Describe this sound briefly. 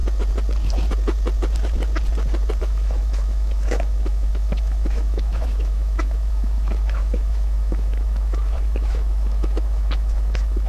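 Close-miked eating of soft cream mousse cake: many small wet mouth and lip smacks and metal spoon scrapes and taps on the cake board, over a steady low hum.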